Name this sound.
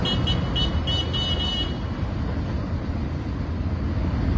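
car horn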